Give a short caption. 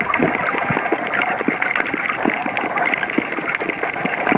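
Underwater water noise: a steady hiss scattered with many small clicks and crackles.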